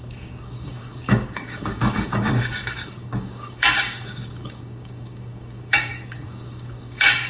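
Cutlery clinking and scraping on a dish during a meal: several sharp clinks spread through, with softer scraping between them, over a low steady hum.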